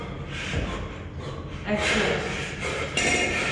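A man breathing hard during double kettlebell long-cycle reps, with loud, forceful breaths in the second half and a dull thud about half a second in.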